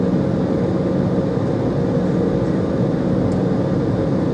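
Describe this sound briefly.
Steady cabin noise inside an Embraer 190 at ground idle: its GE CF34-10E turbofan engines hum evenly with a few held tones.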